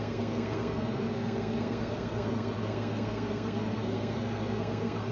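Steady low hum with hiss, an even background noise with no distinct event.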